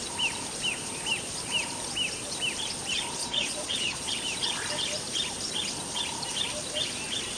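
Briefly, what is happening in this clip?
Wild birds calling in the African bush over a steady high insect buzz.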